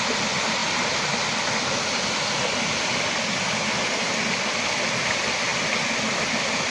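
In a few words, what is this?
stream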